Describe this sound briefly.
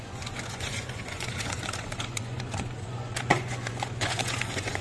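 Plastic bag of frozen plaice fillets crinkling as it is handled and set into a shopping cart, in several rustling spells, with two sharp knocks, over a steady low hum.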